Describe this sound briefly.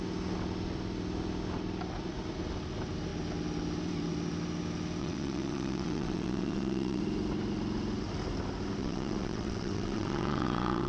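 Harley-Davidson V-Rod's V-twin engine running steadily under way, with a steady rush of wind.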